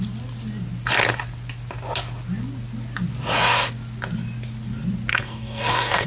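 Slime being stretched and pulled apart by hand: four short crackling, tearing noises, the last two a little longer, over a steady low hum.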